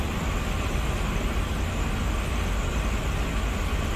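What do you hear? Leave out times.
Steady road, wind and engine noise inside the cabin of a 1981 VW Rabbit Convertible cruising at highway speed, dominated by a deep, even rumble.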